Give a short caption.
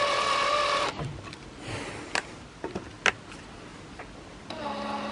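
Cordless drill with a screw extractor bit biting into screw heads, its motor whine played back sped up, running in several bursts that step up and down in pitch. Between the runs come a few sharp clicks.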